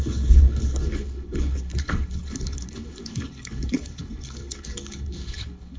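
Hands tearing apart cooked chicken on a plate: small tearing and crackling noises, with a few dull bumps in the first second.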